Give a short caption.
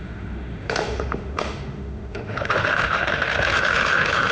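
A couple of clinks of ice in a glass jar.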